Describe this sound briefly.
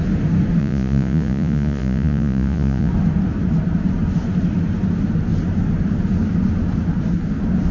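Steady low rumble of city street ambience, with no distinct events.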